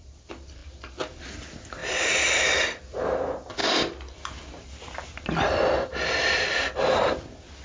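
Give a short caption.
A man breathing hard in and out through his open mouth, hissing breaths taken against the burn of very hot green chillies he is eating.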